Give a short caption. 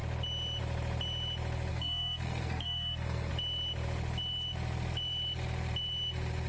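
Komatsu mini excavator's diesel engine running steadily as the machine tracks.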